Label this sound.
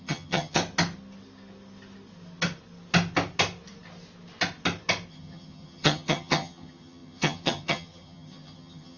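mallet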